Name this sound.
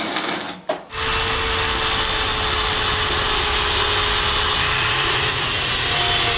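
welder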